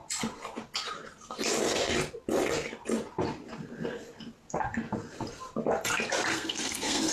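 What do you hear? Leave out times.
Close-up crunching of a block of frozen blue ice being bitten and chewed.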